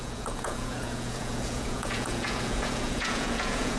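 Light sharp clicks of a plastic table tennis ball being bounced before a serve, a few taps at uneven gaps, over a steady low hum of the arena.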